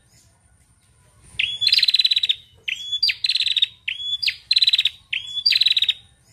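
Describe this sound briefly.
Female tailorbird calling.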